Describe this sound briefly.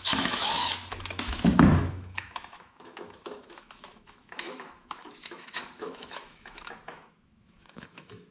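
Parts being stripped out of a PTAC air conditioner's sheet-metal control box: repeated knocks, thunks and clatter of metal, wiring and components being pulled and handled. A cordless drill-driver runs in short spells between them.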